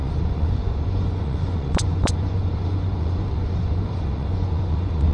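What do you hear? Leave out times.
Steady low hum of a car idling, heard from inside the cabin.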